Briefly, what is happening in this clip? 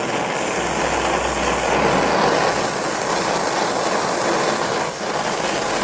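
Steel being forged.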